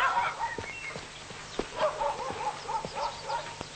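A dog giving short, high yelps: a couple near the start and a quick run of about five about two seconds in.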